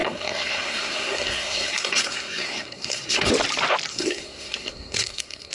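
A fishing line being reeled in and the soft-plastic worm rig handled in the boat: a soft hiss for the first few seconds, then several sharp clicks and knocks, the loudest about three and a half seconds in.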